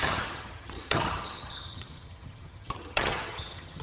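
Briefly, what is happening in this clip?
Squash rally: the hard rubber ball is struck by rackets and smacks off the walls in a run of irregular sharp hits, while court shoes give short squeaks on the floor. The whole rally is fairly faint.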